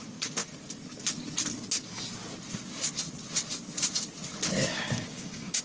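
Open wood fire crackling, with sharp irregular pops and snaps.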